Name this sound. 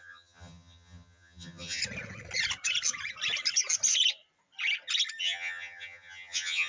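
budgerigar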